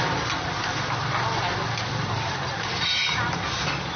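Metal spatula clicking and scraping on a flat hot griddle as small filled pancakes are rolled up, with a sharp tick about half a second in and a brief louder scrape about three seconds in, over steady street background noise.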